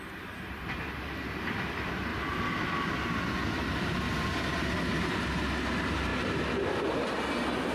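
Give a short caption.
Diesel railcar passing through a level crossing.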